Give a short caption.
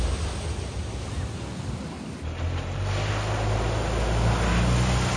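Vehicles driving through a flooded ford, their wheels throwing up loud rushing sprays of water that splash down.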